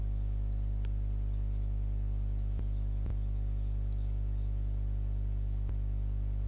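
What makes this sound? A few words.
computer mouse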